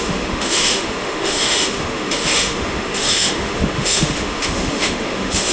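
Hand paint scraper scraping flaking paint and loose plaster off a wall in repeated strokes, about one or two a second.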